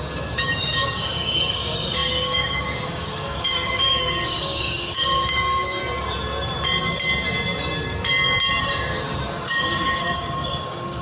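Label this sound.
bell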